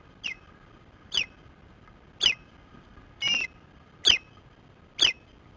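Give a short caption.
Osprey calling.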